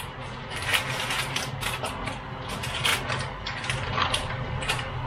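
Butter in its foil wrapper being handled and cut with a knife: irregular small crinkles and scrapes, over a steady low hum.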